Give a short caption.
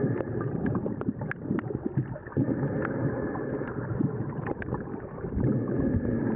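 Steady muffled rumbling and sloshing of water against a camera's waterproof housing during a snorkel, with many small crackles.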